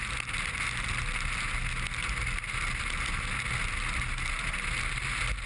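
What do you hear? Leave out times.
Suzuki Swift rally car heard on board, its engine running at speed on a wet stage road with a steady loud hiss of tyres and water spray.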